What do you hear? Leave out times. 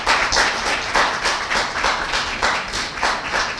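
A small audience applauding, many hands clapping at once.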